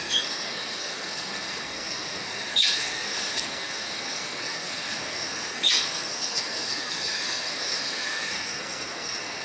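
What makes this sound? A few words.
royal flycatcher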